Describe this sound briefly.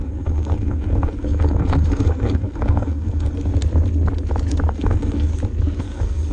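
Mountain bike riding fast down a dirt and rock singletrack: tyres rolling over the trail with constant rattling and knocking from the bike over rough ground, under heavy wind rumble on the microphone.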